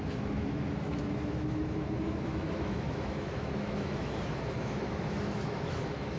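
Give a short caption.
MTR M-Train electric multiple unit heard from inside the car as it sets off from a station: a steady motor and running hum.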